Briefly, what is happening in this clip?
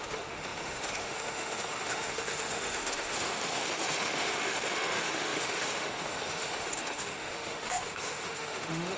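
Drill press running with its bit cutting through a thin metal disc: a steady, dense grinding noise, with a few sharp clicks along the way.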